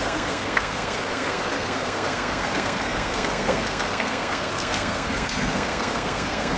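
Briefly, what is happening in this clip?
Light rain falling steadily.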